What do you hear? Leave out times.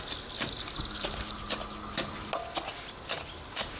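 Long-handled digging tool chopping into dry, sandy garden soil.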